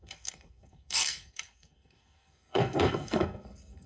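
Light metal clicks and a brief scrape as a piston ring compressor is worked off a piston, then a louder clatter of metal knocks as the compressor tool is set down on the workbench, and a single click near the end.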